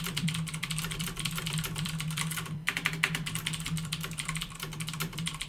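Fast typing on a computer keyboard, a quick run of key clicks with a brief pause about halfway through, over a steady low hum.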